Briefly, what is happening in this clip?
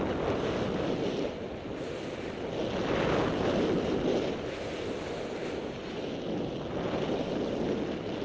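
Wind buffeting a mounted camera's microphone, with skis hissing through snow on a fast downhill run.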